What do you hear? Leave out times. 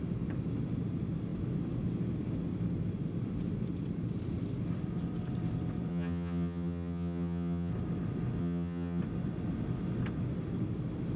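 Steady cabin noise of a Boeing 737-800 airliner on descent: its CFM56 jet engines and the airflow over the fuselage, heard inside the cabin as a constant low rush with a steady hum.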